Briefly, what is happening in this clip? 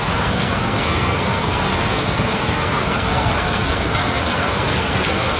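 Steady rain falling, with an emergency vehicle siren wailing faintly through it, its pitch slowly rising and falling.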